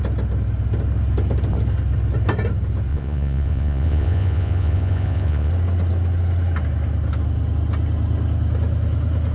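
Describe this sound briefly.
1976 Ford Bronco's V8 running through its new exhaust, heard from inside the cab while driving, its low note stepping up and down several times with the throttle and road speed. A few brief knocks and rattles.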